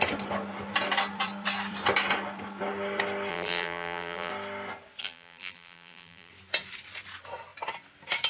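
A single-phase 220 V electric power hammer stops striking, and its motor keeps humming steadily for about five seconds before cutting off suddenly. Scattered metallic clinks and clanks run throughout as the hot forged steel and tongs are set down on steel.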